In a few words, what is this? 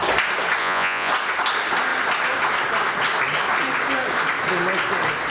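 applause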